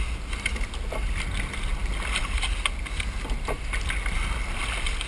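Double scull under way: a steady rumble of wind on the microphone, with a few scattered knocks and splashes from the oars and water.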